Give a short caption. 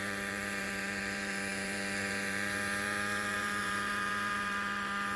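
Kyosho Concept 30 SR-X radio-controlled helicopter's small two-stroke glow engine running steadily with its rotors turning in a low hover, a continuous buzzing drone that gently rises and falls in loudness as the model moves about.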